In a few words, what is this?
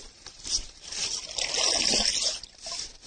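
dip net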